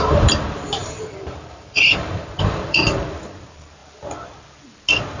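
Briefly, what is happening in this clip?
Metal spoon clinking and scraping against a soup bowl while eating, about eight sharp clinks in irregular groups with quieter handling sounds between.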